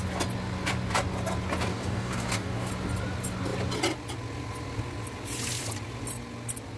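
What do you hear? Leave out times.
Dal simmering in a steel kadai on a gas burner: faint irregular bubbling pops and ticks over a low steady hum.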